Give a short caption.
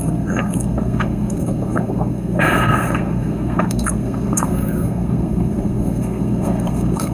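Close-up chewing and mouth sounds of a person eating a chocolate-glazed eclair, with several louder bites and smacks scattered through, over a steady low hum.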